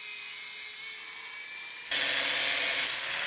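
Makita angle grinder with a Pferd cutoff wheel cutting through a steel C-clamp frame: a steady high whine with the hiss of the cut. About halfway through, the sound changes abruptly to a rougher, broader hiss.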